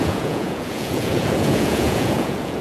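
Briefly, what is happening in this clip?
Ocean surf.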